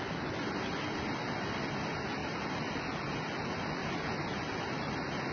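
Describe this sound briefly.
Muddy floodwater pouring over a concrete irrigation weir: a loud, steady rush of water.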